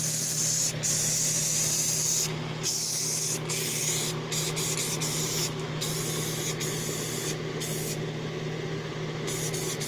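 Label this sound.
paint sprayer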